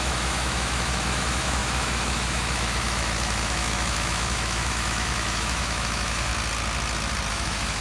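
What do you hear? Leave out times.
Ford 4610 and Massey Ferguson 165 tractors' diesel engines running hard together under load, pulling and pushing a loaded sugarcane trolley: a loud, steady engine drone.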